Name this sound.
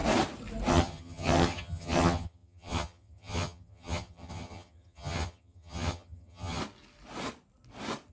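winnowing tray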